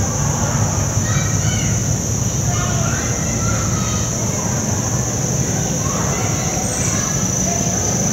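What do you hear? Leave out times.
A steady, high-pitched insect trill, with scattered short bird chirps over a low background rumble.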